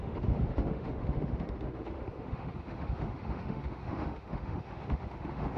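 Steady rumble and rattle of a moving passenger train heard from on board, with wind on the microphone.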